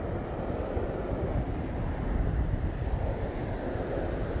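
Shallow ocean surf washing over the sand, a steady rush of foamy water, with wind buffeting the microphone.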